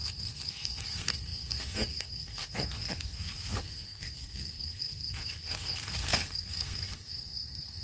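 An insect trilling steadily at one high pitch, faint, with a few light clicks and rustles of hands and a knife working in dry leaf litter.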